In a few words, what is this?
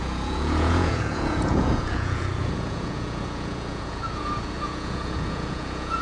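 motorcycle engine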